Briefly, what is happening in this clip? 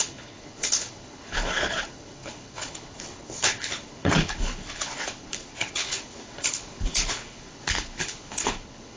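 Trading cards and their packaging being handled off-camera: scattered light clicks and rustles.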